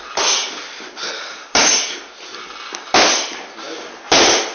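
Boxing gloves smacking into focus mitts during pad work: four sharp punches, about one every second and a half, with the last three the loudest, each ringing briefly in a small room.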